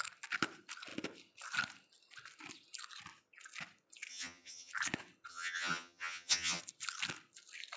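Ice being chewed close to the microphone: a steady run of sharp, crisp crunches, about two a second.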